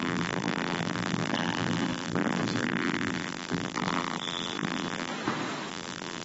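Tennis ball bounced on the court before a serve: a series of sharp, irregularly spaced knocks, with a short high squeak about four seconds in.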